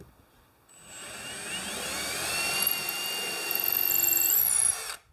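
Milwaukee M18 Fuel cordless drill boring a 7/32-inch hole through a wooden board. The motor whine starts about half a second in, rises in pitch as it spins up, holds steady and cuts off suddenly near the end.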